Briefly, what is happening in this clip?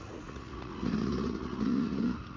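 Yamaha YZ250X two-stroke single-cylinder dirt bike engine revving up and down as the rider works the throttle on a muddy trail. The throttle is closed briefly several times along the way, dropping the engine note before it picks up again.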